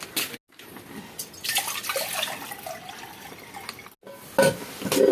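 Water poured from a brass water pot into a steel tumbler, with one sharp metallic clink of the vessels about three-quarters of the way through.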